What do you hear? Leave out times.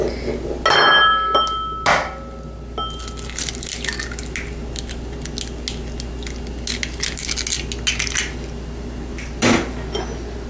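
Eggs cracked one at a time into a heat-resistant glass mixing bowl: a few sharp knocks and small clicks, one ringing briefly like glass.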